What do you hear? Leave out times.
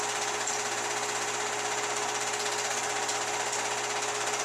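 Home-movie film projector running: a steady mechanical clatter with a constant hum.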